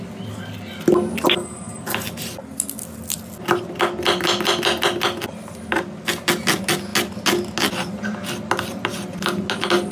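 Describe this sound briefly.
Kitchen knife chopping vegetables (red onion, red bell pepper) on a wooden cutting board: a couple of single knocks.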